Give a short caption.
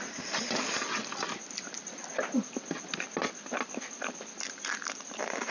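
Eating by hand: fingers squelching and squeezing rice and soft curry on a steel plate, with wet mouth smacks and chewing as irregular sharp clicks.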